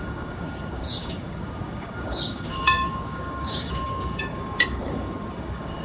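Metal chimes struck three times, each strike ringing on, over faint held chime tones, with a bird giving a short high chirp about every second and a bit.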